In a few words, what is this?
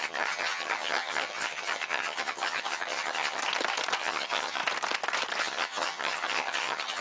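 crowd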